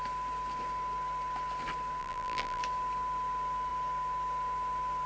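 Steady single-pitched test tone from a Thunderpole T2000 CB radio's speaker: the receiver demodulating the signal generator's test signal. A few faint paper rustles come from the radio's manual pages being turned about one and a half to two and a half seconds in.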